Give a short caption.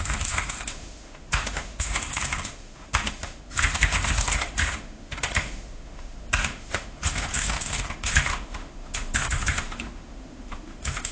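Typing on an Ajazz AK33 mechanical keyboard with clicky blue-style switches.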